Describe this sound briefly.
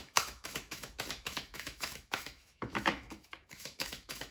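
Tarot deck being shuffled by hand, the cards riffling and slapping together in rapid clicking runs, broken by a few short pauses.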